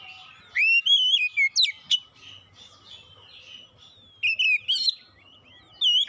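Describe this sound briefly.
Oriental magpie-robin singing.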